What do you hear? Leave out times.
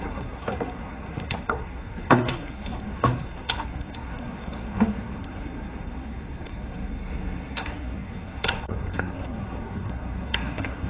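Irregular small clicks, knocks and clatter of a scale model Ford F-150 pickup being taken apart by hand.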